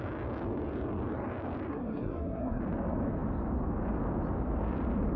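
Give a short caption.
Jet noise from a Swiss Air Force F/A-18 Hornet flying low through the valley.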